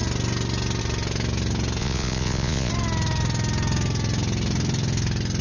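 Outrigger boat's inboard engine running steadily under way, a loud even drone with a rapid regular beat.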